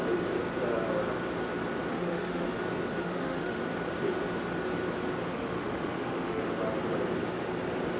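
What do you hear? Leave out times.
Steady hum and rushing noise from the LASIK laser suite's equipment, with a faint constant high whine running throughout.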